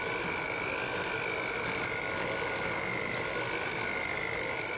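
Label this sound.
hand mixer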